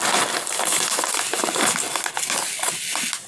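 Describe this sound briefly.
Snack bag crinkling as a hand rummages inside it for thin, crispy potato sticks, mixed with the crunch of the sticks being chewed.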